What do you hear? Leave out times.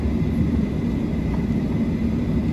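Cabin noise of a Boeing 737-700 taxiing: a steady low rumble from its CFM56-7B engines at taxi power, with a faint steady whine above it, heard from inside the cabin.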